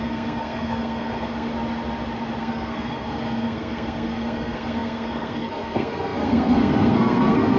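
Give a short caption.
Metal lathe with a steady motor hum.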